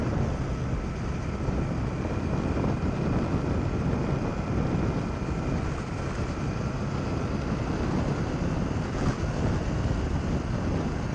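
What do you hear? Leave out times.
Honda XL600V Transalp motorcycle ridden over a gravel and dirt track, its V-twin engine and tyre noise buried under loud wind buffeting on the on-board microphone.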